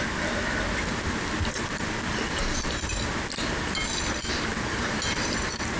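Metal spoon clinking and scraping in a bowl of soup as broth is scooped, a few light clicks spread apart, with one louder short noise near the end.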